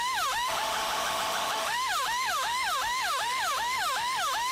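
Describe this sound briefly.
Emergency siren on a rapid yelp, its pitch cycling quickly up and down without a break.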